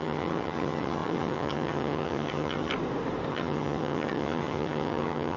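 Steady rushing noise of wind and harbour water, with a run of about half a dozen sharp clicks in the middle.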